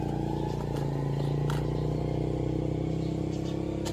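A motor running steadily with an even low hum, and a few faint light clicks over it.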